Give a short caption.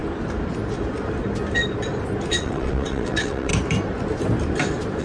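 Small glass bowls and spoons clinking and tapping on a tray as ingredients are handled.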